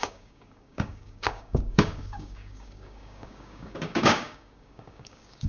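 Cardboard Panini National Treasures basketball card boxes handled by gloved hands: a series of knocks and thuds as boxes are lifted and set down. About three and a half seconds in there is a brief sliding scrape, and a thud near the end.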